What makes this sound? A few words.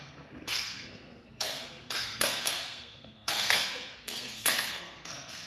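swords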